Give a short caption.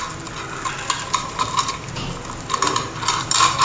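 Light metal clicks and rattles from a hacksaw frame and blade being handled and assembled.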